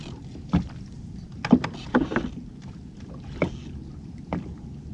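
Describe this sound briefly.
Water slapping against the hull of a small fishing boat in irregular light knocks and taps, over a low steady hum.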